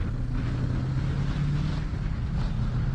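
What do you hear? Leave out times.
Sport motorcycle engine running on the road.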